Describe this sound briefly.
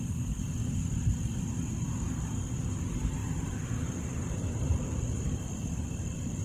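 Farm harvest machinery running steadily, with an irregular low rumble and a few dull thumps.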